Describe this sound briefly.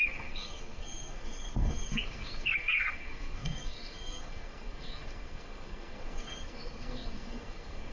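Wild birds calling in the bush: scattered short chirps and whistles.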